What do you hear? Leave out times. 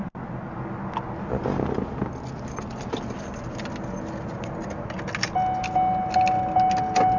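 Keys jangling on the key ring as the ignition key of a 1993 Cadillac Sedan DeVille is worked in the column lock.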